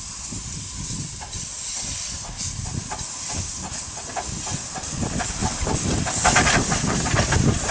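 Small narrow-gauge steam locomotive approaching at low speed, steam hissing from around its cylinders along with chuffing and clicking, getting louder as it draws near.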